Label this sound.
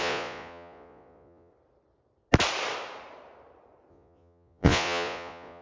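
pistol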